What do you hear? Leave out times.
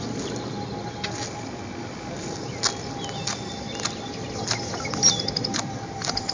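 Small songbirds singing.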